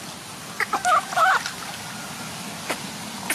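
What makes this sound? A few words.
monkey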